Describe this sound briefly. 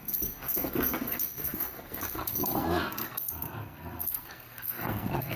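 Two husky puppies play-fighting, growling and whining in irregular bursts.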